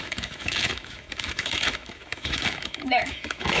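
Clear plastic snack bag crinkling in short irregular bursts as it is cut open with scissors and pulled apart, the loudest crackle coming shortly before the end.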